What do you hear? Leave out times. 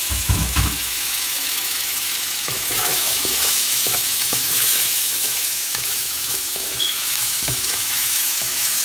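Onion and spice masala sizzling in hot oil in a pan as pieces of raw yam are tipped in.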